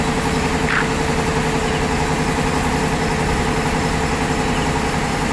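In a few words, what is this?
engine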